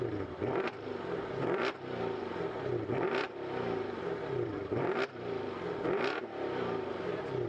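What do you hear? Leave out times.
Mercedes-Benz S63 AMG V8 exhaust, loud.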